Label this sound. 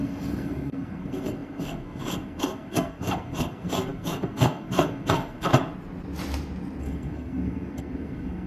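scraping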